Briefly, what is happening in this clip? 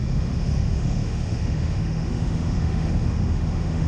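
ATV engine running steadily while riding: a constant low drone.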